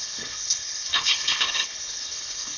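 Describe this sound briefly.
Steady hiss in a tyre shop while gloved hands work a tyre on a chrome multi-piece wheel on a tyre changer.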